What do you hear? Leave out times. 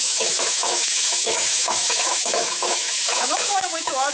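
Chopped garlic, onion and green bell pepper sizzling steadily in hot oil in an aluminium pot. A metal spoon stirs them, scraping and clicking against the pot.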